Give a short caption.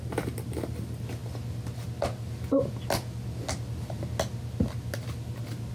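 Hands working fluffy slime: scattered faint clicks and small pops.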